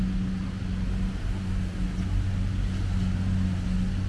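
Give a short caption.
Road traffic on a wet street.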